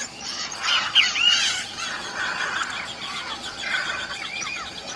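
Wild birds calling. Short arched call notes come in two groups, about a second in and again near four seconds, over a fast, even series of high notes.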